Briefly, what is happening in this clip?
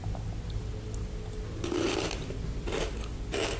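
Crispy fried shredded-potato pancake crackling and crunching as hands tear and break it apart.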